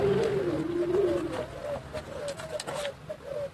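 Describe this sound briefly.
Dove cooing faintly in a fast, evenly repeated series.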